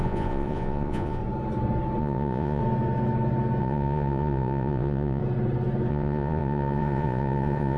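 Branson 5520CH diesel tractor running steadily at PTO speed, driving a Titan rotary cutter (brush hog) through tall grass and brush: a steady engine and drive-line drone with a constant high whine over it, and a couple of brief knocks about a second in.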